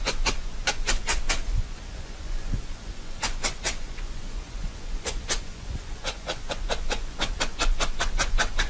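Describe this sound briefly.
A felting needle stabbing again and again through wool into a dense foam mat, going over a finished wool picture to secure loose fibres.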